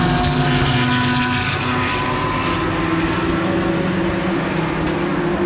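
Engines of a pack of GT race cars passing at racing speed, several engine notes overlapping and shifting in pitch as the cars go by and pull away down the straight.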